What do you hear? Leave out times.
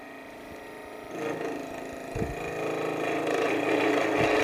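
A 12 mm carbide end mill in a home-made shaper milling head cutting a 2 mm deep pass in mild steel.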